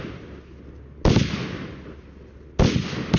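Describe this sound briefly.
A 40-shot dahlia compound firework cake firing shot after shot.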